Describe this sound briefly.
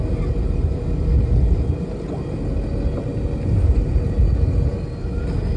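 Truck engine running steadily with a low rumble while a boom loader handles pallets of beehive boxes.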